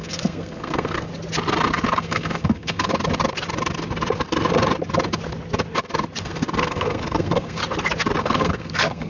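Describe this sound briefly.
Hand brushing and scraping loose wood chips out of a freshly routed housing in a timber beam.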